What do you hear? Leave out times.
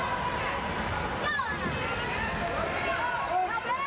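A basketball bouncing on a hardwood court over the steady chatter of a crowd of spectators.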